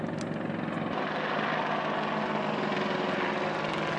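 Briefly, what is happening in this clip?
AH-64 Apache attack helicopter flying overhead.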